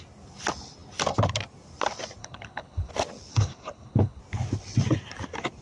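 Tarot cards being shuffled and thumbed through by hand: a run of sharp, irregular card snaps and flicks, the loudest near the start.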